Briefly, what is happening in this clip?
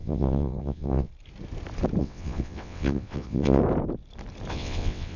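Wind buffeting the microphone of a camera carried on a moving bicycle, a rough gusting rumble, with irregular rattles and knocks from the bike riding over the street.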